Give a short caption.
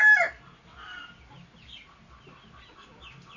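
Chickens clucking softly.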